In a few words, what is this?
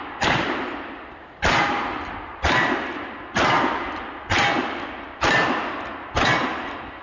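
revolver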